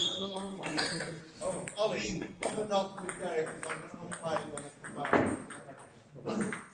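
Table tennis rally: the celluloid ball clicking sharply off bats and the table, over people talking in the hall.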